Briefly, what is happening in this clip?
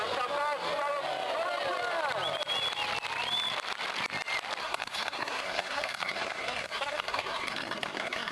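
Single-cylinder trials motorcycle engine blipping in short bursts.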